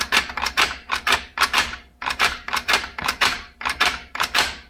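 Lego brick pistol's trigger pulled over and over, its blowback slide snapping back and forth: a run of sharp plastic clicks, about three or four a second.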